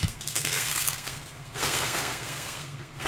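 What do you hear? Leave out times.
Foil wrappers of Topps Chrome trading card packs crinkling and tearing as the packs are opened by hand, in irregular rustles with sharp crackles, over a steady low hum.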